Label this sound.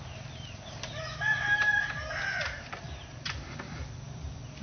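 rooster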